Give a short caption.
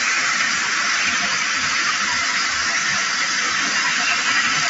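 Battery-powered toy train running along plastic track: a steady whirring hiss from its small motor and wheels.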